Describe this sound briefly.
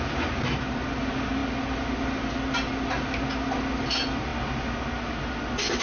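Scattered clinks of glass and utensils over a steady mechanical hum.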